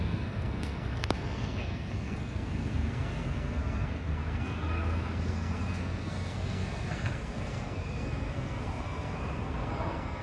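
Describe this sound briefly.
Boeing 737-800's CFM56 jet engines heard from the ground as the airliner climbs away after takeoff: a deep, steady rumble that slowly fades.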